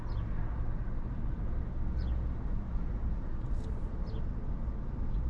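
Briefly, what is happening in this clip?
City traffic and tyre noise from a car driving through downtown streets: a steady low rumble.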